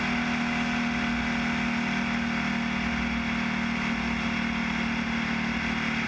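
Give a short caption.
Air-cooled Volkswagen flat-four engine of a Formula Vee racing car running hard at high revs, heard from the open cockpit.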